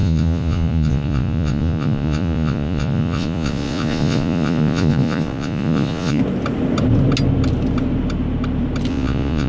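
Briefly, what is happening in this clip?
Car engine running, heard from inside the cabin while driving, with the turn-signal indicator ticking at an even rhythm throughout.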